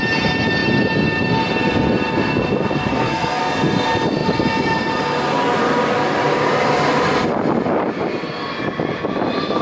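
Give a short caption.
SBB ETR 610 tilting electric trains running past close by: a steady rumble and rush of wheels on rails.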